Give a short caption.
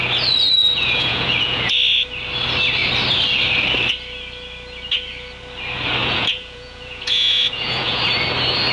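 Songbirds chirping and singing in the surrounding trees: a busy chorus of high-pitched calls, with many short falling chirps.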